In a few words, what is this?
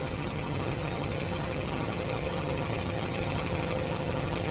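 compressed air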